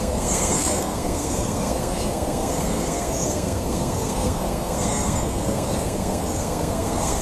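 A flock of Bohemian waxwings calling: a scattering of faint, short, high trills, over a low steady background rumble.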